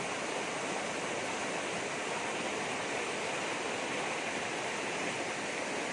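Rocky stream rushing steadily over shallow rapids.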